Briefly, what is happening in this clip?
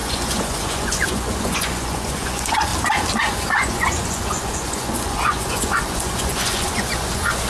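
Muscovy ducks giving short, clipped calls in scattered bunches.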